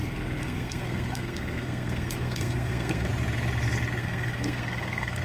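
Lentil fritters frying in hot oil in a metal karahi, a steady faint sizzle under a low hum, with a few sharp clinks of the metal strainer and slotted spatula against the pan as the fritters are lifted out.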